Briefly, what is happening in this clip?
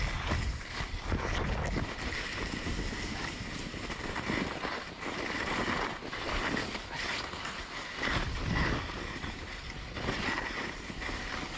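Snowblades sliding and scraping over packed, tracked snow, with wind buffeting the microphone as a steady low rumble under the hiss of the snow.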